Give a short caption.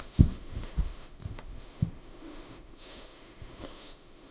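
Hands squeezing and kneading a stiff, dry dough in a mixing bowl: irregular soft squishing and rubbing, with occasional short low knocks.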